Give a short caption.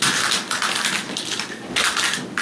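Ragdoll kittens scampering and playing with toys: a quick, irregular patter of clicks, taps and rustles from paws, claws and toys on the rug and wooden floor.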